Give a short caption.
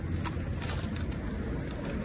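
Plastic shopping bags rustling and swinging against steady outdoor noise while walking.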